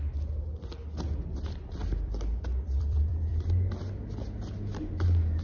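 Tarot cards being shuffled and handled: a run of short, irregular flicks and taps, over a low steady hum.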